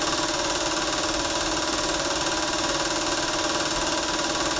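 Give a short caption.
Home-movie film projector running: a steady motor hum and mechanical whir.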